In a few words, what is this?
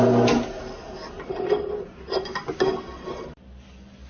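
angle grinder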